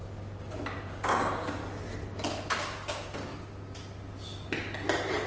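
Wooden geometric shape insets knocking and clattering against a wooden tray as they are picked up and set into its openings: a string of sharp, irregular wooden knocks, some followed by brief scraping.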